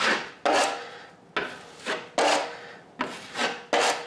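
Metal putty knife scraping 20-minute setting-type joint compound (hot mud) across a drywall patch in about six strokes, each starting sharply and tailing off.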